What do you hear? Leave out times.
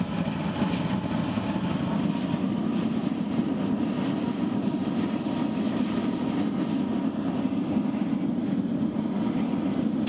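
Drip-feed waste-oil burner with blown air firing into a 60-litre steel drum furnace: a loud, steady, deep rumble of burner flame and air that does not let up.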